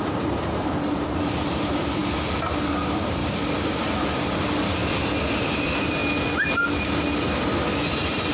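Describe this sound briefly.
Steady running noise of factory machinery and modular plastic belt conveyors.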